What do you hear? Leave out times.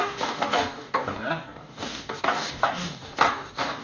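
Raw potato being grated by hand on a stainless steel box grater.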